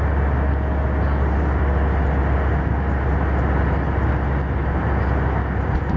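Steady cabin noise of an Airbus A320 in cruise: a deep, even rumble of engines and airflow with a rushing hiss above it.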